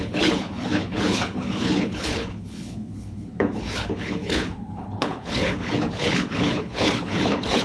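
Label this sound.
hand plane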